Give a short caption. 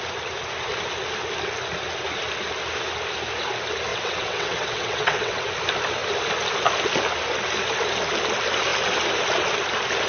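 Shallow, fast river current rushing steadily over riffles.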